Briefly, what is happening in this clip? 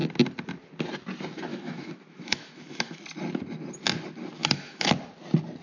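A piece of wooden trim being pried and broken out by hand: a rapid, irregular run of sharp cracks, knocks and scrapes of wood.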